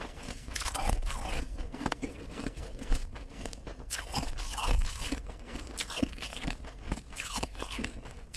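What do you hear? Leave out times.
Close-miked chewing and biting of powdery white freezer frost ice: a steady run of irregular, crisp crunches.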